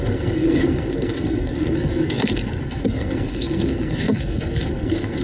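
Steady low rumble of a Jeep Wrangler driving slowly over a rough gravel trail, heard from inside the cabin, with three sharp knocks in the middle as it jolts over the uneven ground.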